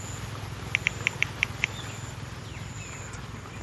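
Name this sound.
phone keyboard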